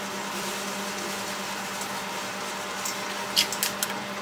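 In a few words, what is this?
room hum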